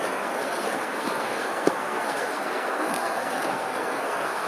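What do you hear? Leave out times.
Steady rush of open water and wind.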